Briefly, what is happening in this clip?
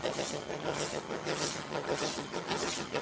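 Baldwin-built AC16 class 2-8-2 steam locomotive working past.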